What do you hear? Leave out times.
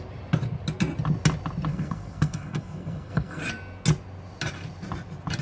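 Steel screwdriver scraping, clicking and rattling against the metal burner head and pot supports of an MSR XGK EX stove as the centre cap is levered off. The clicks are irregular.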